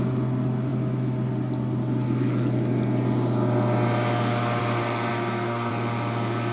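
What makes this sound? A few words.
hovercraft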